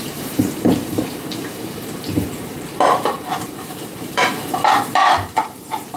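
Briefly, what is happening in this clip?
Pork ribs sizzling in a frying pan.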